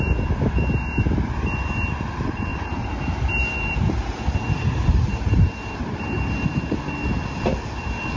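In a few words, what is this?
backup alarm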